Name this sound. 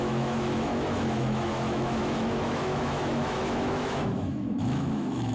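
monster truck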